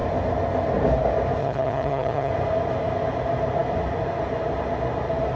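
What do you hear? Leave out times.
TCDD DE 24000 diesel-electric locomotive running steadily as the train moves, a constant drone with a strong mid-pitched tone, heard together with the running noise of the train.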